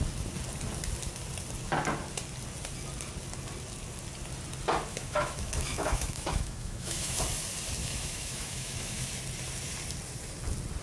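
Matsusaka wagyu steak sizzling on a wire grill over charcoal, with a few sharp clicks of chopsticks on the meat and grill. About halfway through, a stretch of louder, higher hissing.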